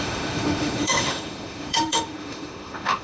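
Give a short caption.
Utensil stirring noodles in an aluminium pot over a steady hiss.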